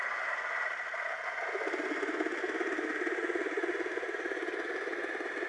Underwater hydrophone recording of boats exiting South Haven Harbor to Lake Michigan